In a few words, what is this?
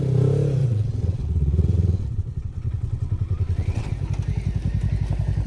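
UTV engine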